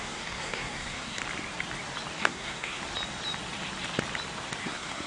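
Steady rain falling on a lake's surface: a soft, even hiss with scattered ticks of individual drops.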